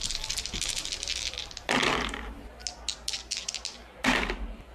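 Dice being rolled for a game check: a run of rapid light rattling clicks, with two louder sharp knocks about two seconds and four seconds in.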